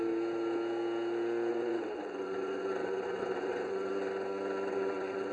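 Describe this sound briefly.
Model airplane engine running steadily at a constant speed.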